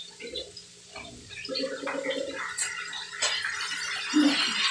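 Cooking noises at a gas stove: a few short low sounds of pans and utensils being handled, a sharp click about two and a half seconds in, then a hiss from the lit burner and pan that grows louder toward the end.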